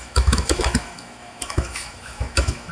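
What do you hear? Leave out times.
Keys tapped on a computer keyboard in a few short runs as a word is typed, with short pauses between the runs.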